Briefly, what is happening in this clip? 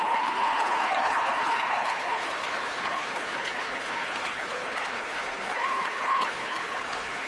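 A large audience applauding steadily for a long stretch.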